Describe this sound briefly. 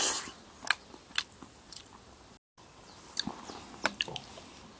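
Seasoned chicken pieces frying in oil in a small camp frying pan, sizzling with irregular crackles and sharp pops.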